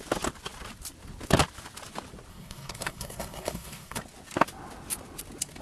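Scattered light clicks and taps from someone handling cables and a stepladder, over a steady faint hiss. A few taps, about one and a half seconds in and again near the end, stand out above the rest.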